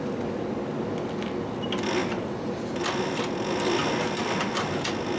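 Heavy-duty leather sewing machine stitching through a thick leather holster. The motor hums steadily, and from about a third of the way in irregular clicks of needle strokes come more and more often.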